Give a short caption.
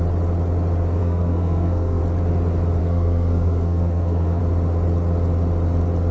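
Car driving at a steady speed, heard from inside the cabin.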